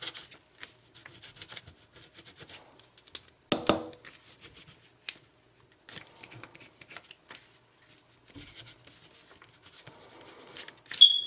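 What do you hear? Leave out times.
Ballpoint-style pen writing on a sheet of paper, with paper rustling and small taps of handling.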